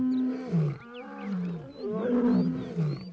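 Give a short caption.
Lion roaring in a full bout: two long roars.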